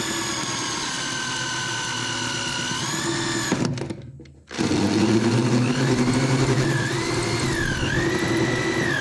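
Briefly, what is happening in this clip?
Hand-held drill running a 1-inch hole saw through the sheet-steel top of a dozer's fuel tank.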